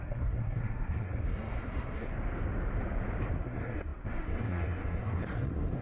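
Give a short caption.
Wind buffeting the microphone over the steady rush of a moving vehicle's road noise.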